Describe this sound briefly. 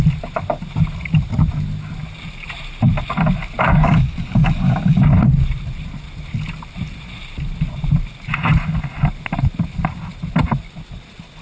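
Gusty wind rumbling on the microphone of a camera mounted on a Hobie Adventure sailing kayak, with water slapping the hull and a few sharp knocks.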